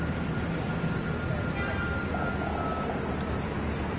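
Steady low rumble of outdoor traffic noise, with a faint thin high tone that stops about three seconds in.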